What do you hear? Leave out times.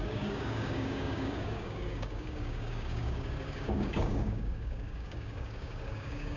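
Yard truck's diesel engine idling steadily.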